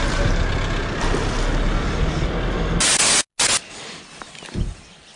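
Steady low rumbling background noise. About three seconds in it gives way to a short burst of TV-static hiss, a video transition effect, which drops out for an instant. Much quieter outdoor ambience follows.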